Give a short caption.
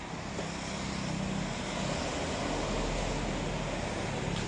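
Road traffic.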